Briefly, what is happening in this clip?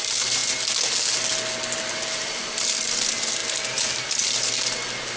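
Gray Shark vacuum running with its brushroll on over a mess of small scattered pieces.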